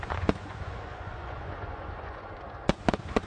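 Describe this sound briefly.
Aerial fireworks shells bursting in a starmine barrage.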